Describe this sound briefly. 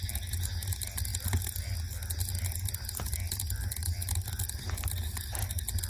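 Wood fire crackling: a dense run of small snaps over a steady low rumble.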